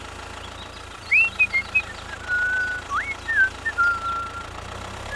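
Steady low engine drone, with a string of short whistled chirps and glides over it starting about a second in.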